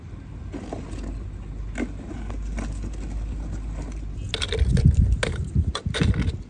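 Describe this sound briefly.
Lumps of charcoal clinking and clattering as they are taken from a bucket and dropped into a small clay stove.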